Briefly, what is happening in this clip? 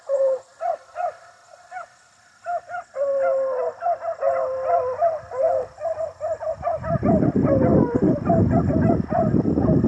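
Pack of beagles baying on a rabbit's trail.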